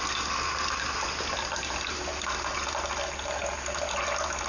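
Keurig single-serve coffee maker brewing: water gurgling and dripping with scattered small ticks over a steady low hum.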